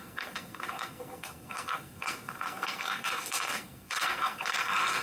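Small plastic Kinder Surprise toy pieces being handled on a table: irregular light clicks and taps, with a short stretch of rustling about four seconds in.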